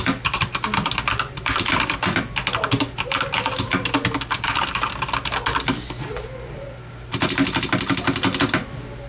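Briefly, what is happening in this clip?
Typing on a Royal Kludge RK96 mechanical keyboard, its stock RK red linear switches under thin ABS keycaps on a solid metal plate: a fast run of keystroke clacks.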